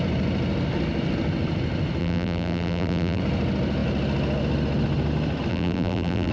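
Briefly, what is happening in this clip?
Motorcycle engine running at road speed with wind rushing over the microphone, the engine pitch rising and falling a little as the bike takes the curves.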